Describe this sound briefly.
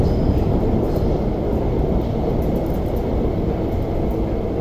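Interior running noise of an MTR SP1900 (IKK) electric train cruising between stations through a tunnel: a steady, loud rumble of wheels on rail and car body, with a faint steady high tone above it.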